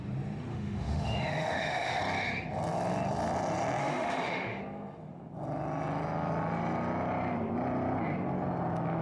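A supercharged Roush Mustang V8 and a second car launch off the drag-strip line at full throttle about a second in, their engines revving hard through the gears with brief drops near two and a half and five and a half seconds in. The Mustang is spinning its tyres and failing to hook up on a slick track.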